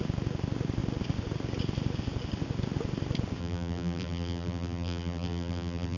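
Steady low engine rumble with a fast, even pulse, and a few faint light clicks over it.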